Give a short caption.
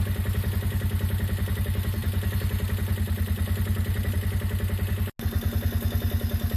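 Small vehicle engine running steadily at low speed with an even, pulsing low note.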